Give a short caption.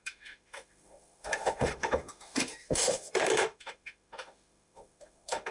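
Metallic clicks and clatter in several short bursts as a reloading press, its die and hand tools are handled and set down.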